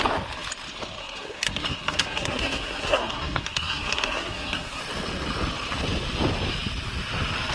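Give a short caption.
Polygon Siskiu D5 full-suspension mountain bike descending a dirt trail, heard from an on-board action camera: continuous wind buffeting on the microphone, with tyres on dirt and rock and the bike rattling over bumps.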